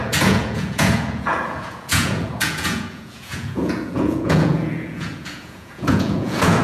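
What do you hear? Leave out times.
Irregular knocks and thuds of wooden wardrobe cabinet panels and doors being handled and fitted into place.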